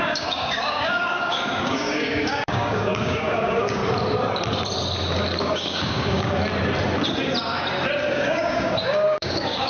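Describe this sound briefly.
Basketball dribbled and bounced on a gym floor, with players' voices in an echoing gym.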